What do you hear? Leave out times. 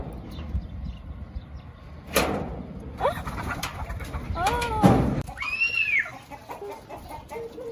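Chickens calling.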